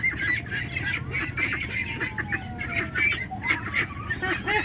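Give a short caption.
A flock of young domestic ducks calling all together: a continuous chorus of many short, high-pitched calls and squawks.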